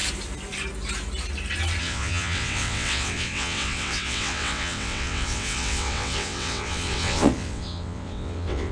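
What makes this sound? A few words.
pouring water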